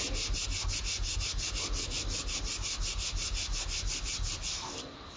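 Hands rubbing quickly back and forth over cardstock, pressing a freshly glued fold flat so the glue takes: faint, even strokes about five a second that stop near the end.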